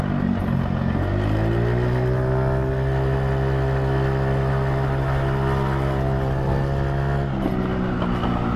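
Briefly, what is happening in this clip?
A 50cc Kuba Blueberry scooter engine running through a newly fitted Akrapovic exhaust tube, with a small baffle insert at its inlet, while riding.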